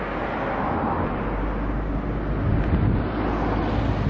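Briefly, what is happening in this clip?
A small kei pickup truck comes up from behind and passes close by.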